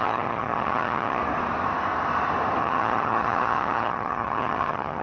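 Freight flatcars rolling slowly past on the track: a steady noise of steel wheels running on rail, with a continuous higher tone running through it.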